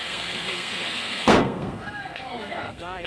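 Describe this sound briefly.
Ground firework fountain spraying sparks with a steady hiss.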